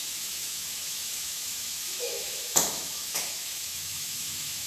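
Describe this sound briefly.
Steady hiss of rain.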